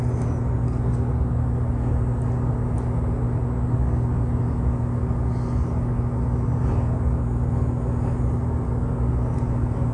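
Steady low background hum that does not change, with a few faint small clicks from fingers handling the small metal parts of the compressor's pump assembly.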